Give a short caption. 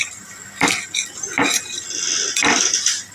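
A kitchen knife cutting bananas on a glass plate.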